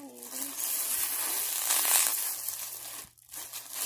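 A bag crinkling and rustling as skeins of yarn are taken out of it, loudest a little past halfway, after a brief murmur of voice at the start.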